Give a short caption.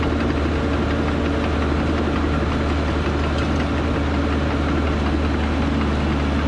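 Heavy construction-equipment diesel engine running steadily under work, loud and even.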